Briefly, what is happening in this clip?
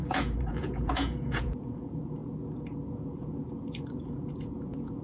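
Close-up eating sounds: chewing and crunching of fresh rice-paper spring rolls and perilla-oil buckwheat noodles, with scattered sharp clicks of chopsticks and a wooden spoon against ceramic dishes.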